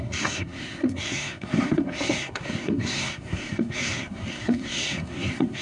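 Inflatable dinghy being bailed in steady strokes, about one a second and some seven in all: each stroke is a rasping rush of sound that ends in a sharp knock.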